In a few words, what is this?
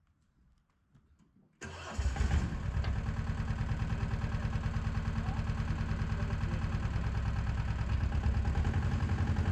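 engine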